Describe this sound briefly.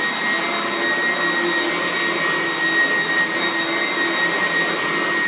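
Sanitaire SC888K commercial upright vacuum running steadily as it is pushed over low-pile indoor/outdoor carpet, with a steady high whine over the rush of its motor.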